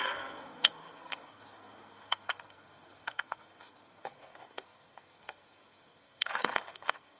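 Steel oil-pan drain plug of a 1.9 TDI engine being spun out by hand, making faint scattered ticks of metal on metal, with a short noisy burst near the end as it comes free and the oil starts to drain.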